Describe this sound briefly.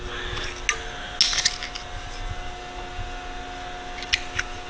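Several sharp metallic clicks and taps as a small metal level is set down and moved on a steel mill vise and pump shaft.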